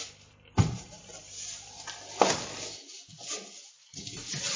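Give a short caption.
Cardboard box being packed and sealed.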